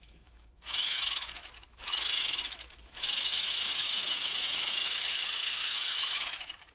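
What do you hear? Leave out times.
Portable electric bag-closing sewing machine stitching shut the mouth of a woven polypropylene sack of charcoal.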